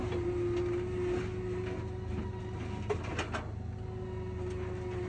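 Cat compact track loader's diesel engine running steadily, with a steady whine held over the drone. A short run of sharp knocks comes about three seconds in.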